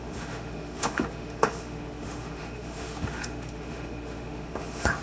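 Wooden spatula stirring a thick, crumbly cookie dough in a stainless steel bowl, with a few short knocks of the spatula against the bowl: about half a second in, again shortly after, and once near the end.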